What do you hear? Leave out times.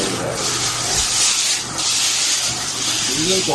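Plastic wrapping crinkling and rustling as a boxed pressure washer is handled. A steady low hum and indistinct voices run underneath.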